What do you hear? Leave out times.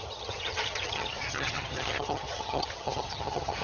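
Dogs moving about and sniffing one another on grass: a run of short scuffs, rustles and ticks.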